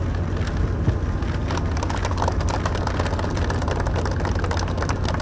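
Group of people applauding, the clapping starting about one and a half seconds in and building to a dense patter, over a steady low hum.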